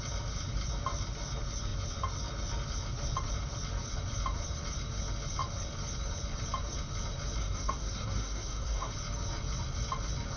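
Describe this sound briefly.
Monark mechanical cycle ergometer being pedalled steadily: a continuous whirr from the spinning flywheel and its friction belt.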